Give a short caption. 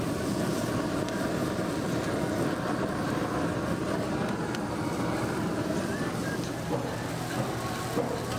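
Minced pork tteokgalbi patty sizzling on a flat steel griddle.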